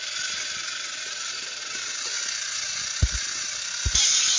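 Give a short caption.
Motorised toy train engines running, their small electric motors and plastic gears whirring steadily with a ratcheting edge while coupled back to back and pushing against each other.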